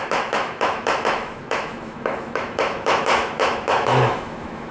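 Chalk tapping and scraping on a chalkboard as Korean characters are written: a quick run of sharp taps, about four to five a second, ending in one harder tap about four seconds in as the line is finished with a period.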